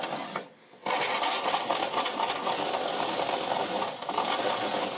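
Drill driving a metal-cutting hole saw into the bus's sheet-metal panel: a short burst, then from about a second in a loud, steady grinding of the saw cutting steel, which stops abruptly near the end.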